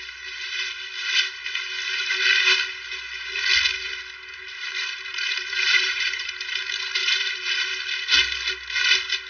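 Plastic garment bags crinkling and rustling irregularly as bagged clothes are picked up and handled.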